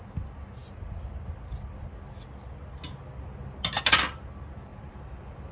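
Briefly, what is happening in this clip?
Kitchen scissors snipping raw bacon slices and the plastic bacon package being handled.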